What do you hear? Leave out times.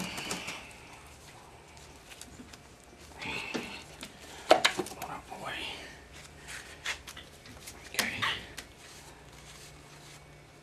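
Scattered knocks, clunks and rattles of hands handling tools and parts in a workshop.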